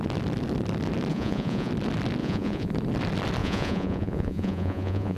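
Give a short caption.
Quadcopter drone's motors and propellers humming steadily, picked up by the camera on the drone, with heavy wind noise rushing over the microphone.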